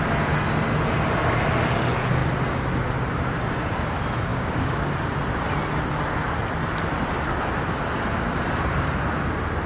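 Steady road-traffic noise with a low engine hum running underneath, and one faint tick about two-thirds of the way through.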